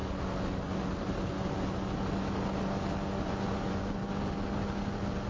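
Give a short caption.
Suzuki GSX-R750 inline-four engine running at a steady highway cruise through a short aftermarket exhaust, holding one even pitch, with rushing wind and road noise around it.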